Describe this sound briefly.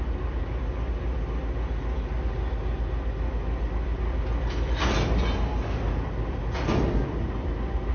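Diesel train running with a steady low rumble.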